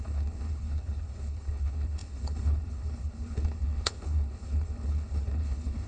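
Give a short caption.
Fire burning in a homemade wood stove during its burn-in firing: a steady low rumble with an occasional sharp crackle.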